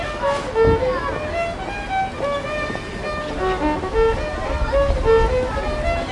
Millstream, Salisbury, UK - 010 Busker, birds, passersby
10 January 2017